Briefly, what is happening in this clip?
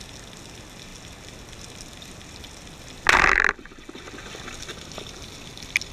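Underwater sound.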